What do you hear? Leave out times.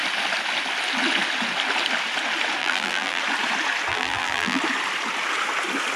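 Shallow creek rippling and rushing steadily over a rocky bed, with irregular soft low thumps of footsteps on the trail underneath.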